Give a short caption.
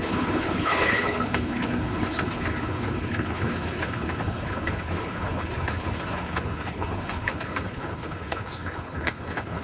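PeruRail passenger train carriages passing close by, the wheels rumbling steadily and clicking over the rail joints.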